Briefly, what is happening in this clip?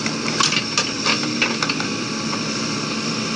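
Backhoe loader's diesel engine running under hydraulic load while the rear bucket digs a trench.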